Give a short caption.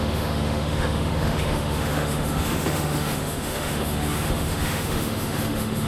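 A steady low mechanical hum from a running motor, with a few faint soft ticks over it.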